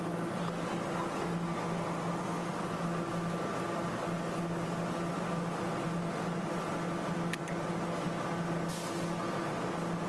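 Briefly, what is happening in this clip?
Sega UFO Catcher claw machine running: a steady low hum over a whirring noise.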